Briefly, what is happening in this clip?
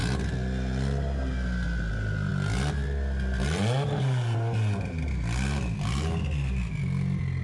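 Big-turbo Mitsubishi Lancer Evo with a side-exit exhaust, running on its first start-up and not yet mapped.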